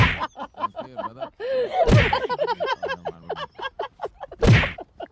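Three heavy thuds about two and a half seconds apart, with a voice talking between them.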